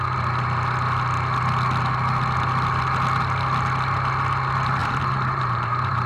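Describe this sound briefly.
Hyosung GD250N single-cylinder motorcycle engine running under way with a steady rush of wind and road noise.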